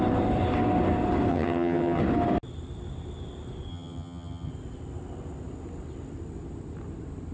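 Loud jet noise of a Bombardier CRJ1000's rear-mounted turbofans climbing out after takeoff, with a steady whine over the rush. About two seconds in it cuts off abruptly to a much quieter distant jet engine hum, whose faint high whine slowly falls and fades.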